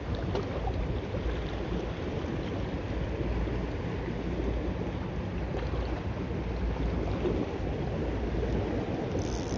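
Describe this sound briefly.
Steady rushing of fast river current, a dense, even water noise with no rhythm or change in level.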